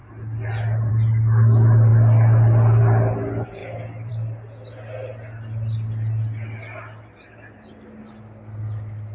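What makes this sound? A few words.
aircraft engine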